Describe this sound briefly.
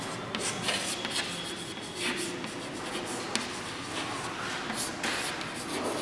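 Chalk writing on a chalkboard: irregular scratching strokes with light taps as words are written out, and a few brief high squeaks.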